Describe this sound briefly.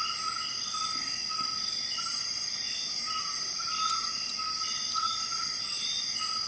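Steady high-pitched insect trill with short chirps repeating throughout, as of crickets.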